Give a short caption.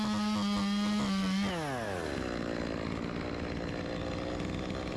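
Two-stroke chainsaw revved repeatedly.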